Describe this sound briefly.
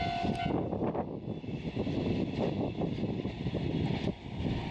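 Semboku Rapid Railway 7020 series electric train passing through the station at speed, a loud rushing roar of wheels with rapid clacking over the rail joints.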